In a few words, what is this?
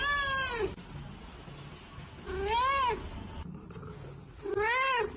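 cat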